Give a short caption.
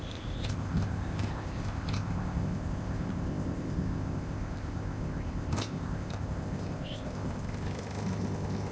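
Road traffic noise.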